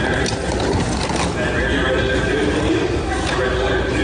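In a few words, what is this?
rummaging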